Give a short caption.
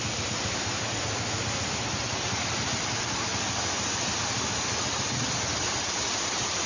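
Steady rush of a waterfall: water pouring over rock cascades in a jungle river.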